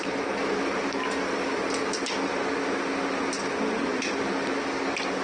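Cumin seeds crackling in hot oil in a pan: about ten scattered sharp pops over a steady hum and hiss.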